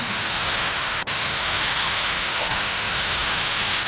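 Potatoes and fish cake stir-frying in oil and soy-based sauce in a frying pan, a steady sizzle.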